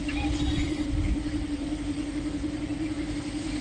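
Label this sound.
machine hum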